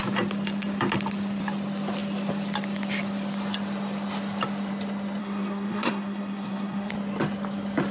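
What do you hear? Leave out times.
Scattered light clicks and taps of chopsticks against a frying pan and plates, over a steady low hum.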